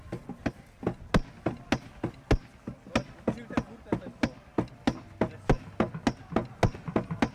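A firefighter drives a long-handled hammer into the hammer box, the TFA station. The strokes land in a steady rhythm of about three sharp knocks a second.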